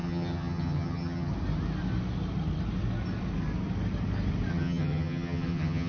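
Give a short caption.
Steady low rumble of a motor vehicle running and moving.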